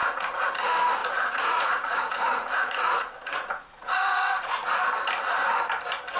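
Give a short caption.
Cricut Joy cutting machine running a cut: its motors whine and whir in stop-start bursts of shifting pitch as the blade carriage moves back and forth and the card mat feeds in and out. The fine-point blade is cutting a pre-made card insert.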